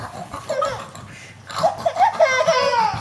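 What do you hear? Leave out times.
Toddlers laughing and squealing.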